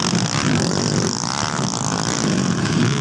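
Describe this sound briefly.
Motocross dirt bike engines running and revving on the track, their pitch rising and falling.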